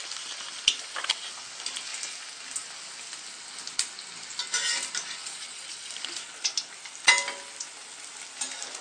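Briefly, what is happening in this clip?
Masala vadas made from dried pea dal deep-frying in hot oil in a kadai: a steady sizzle full of crackles.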